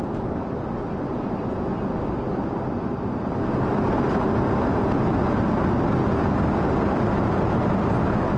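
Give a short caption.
Steady cabin noise of an Airbus A340-300 airliner in flight.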